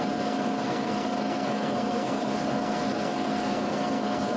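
Milling machine spindle running steadily with its power feed engaged, driving a drill bit down into a steel part: an even mechanical hum with a constant tone. A few faint ticks come near the end.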